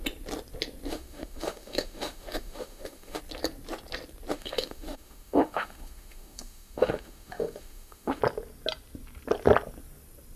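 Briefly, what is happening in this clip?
Close-miked chewing of a Japanese corn dog (American dog): a dense run of small crunching, wet mouth clicks from the fried batter.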